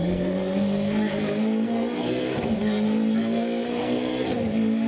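Rally car's engine heard from inside the car, running hard at high revs, its pitch climbing slowly as the car accelerates. The pitch dips briefly and recovers about four and a half seconds in.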